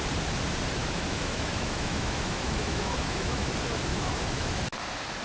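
Waterfall and white water rushing steadily over rocks, a full, even hiss. About four and a half seconds in it cuts abruptly to a quieter, more distant rush of the river.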